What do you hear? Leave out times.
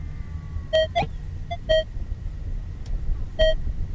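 Metal detector giving its target tone as an 1888 English penny is waved over the coil.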